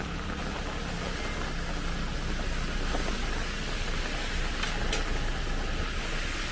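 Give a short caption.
Rainy street traffic.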